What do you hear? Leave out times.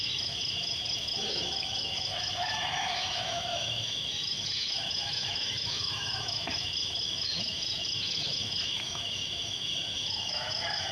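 Insects chirping.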